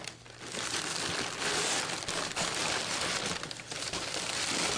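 Crumpled brown paper packing being pulled out of a cardboard box, rustling and crinkling in several loud bursts.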